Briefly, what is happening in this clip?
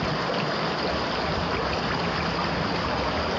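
Shallow stream rippling and babbling over stones in a steady rush, with a thin steady high tone above it.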